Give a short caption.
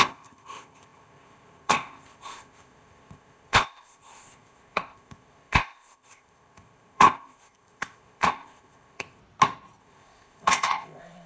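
Cleaver chopping a raw pork tail into rounds on a wooden chopping board: about fifteen separate sharp chops at uneven intervals, each blade strike going through to the board.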